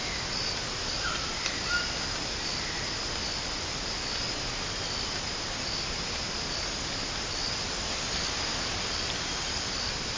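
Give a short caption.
Steady forest insect chorus, a high shrill band with regular pulsing, over a constant hiss.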